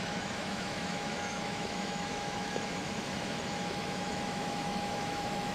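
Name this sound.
jet engine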